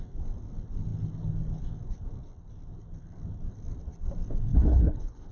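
Low, steady rumbling room noise, with a short heavier low thump about four and a half seconds in.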